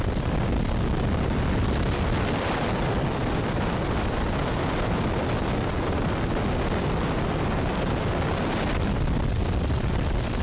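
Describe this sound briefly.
Open-cockpit biplane in flight, heard from the cockpit.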